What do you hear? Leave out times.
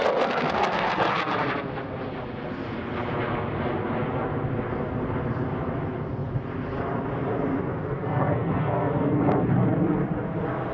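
Jet noise from an F-15C Eagle's twin Pratt & Whitney F100 turbofan engines as the fighter maneuvers overhead.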